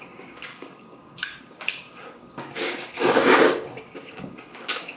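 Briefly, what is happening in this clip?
Eating a bowl of pho: wooden chopsticks and a metal spoon clicking and scraping against a ceramic bowl.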